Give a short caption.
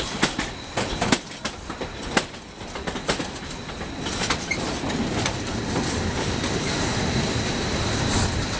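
Narrow-gauge steam train rolling along, heard from on board: wheels clattering over the rails with a thin, steady wheel squeal.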